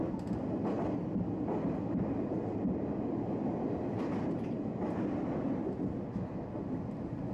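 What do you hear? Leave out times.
Meitetsu electric commuter train running along the track, heard from the driver's cab: a steady rumble of wheels and motors with the clickety-clack of the wheels passing over rail joints.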